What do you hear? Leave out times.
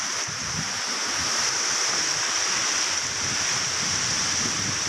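Heavy rain pouring down steadily during a storm, a continuous loud hiss.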